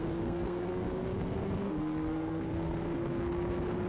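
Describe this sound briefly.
Praga DD2 shifter kart's 125 cc two-stroke engine running hard on a lap, heard close from on board.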